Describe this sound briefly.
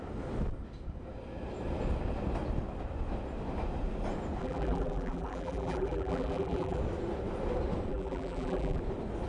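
London Underground train running at speed through a tunnel, heard from inside the carriage: a loud, continuous rumble and rattle of wheels on rail.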